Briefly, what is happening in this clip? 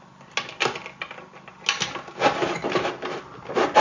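Clicks and light clattering of wire cutters and wiring against the plastic case of a Triton Enrich electric shower as a cable is cut.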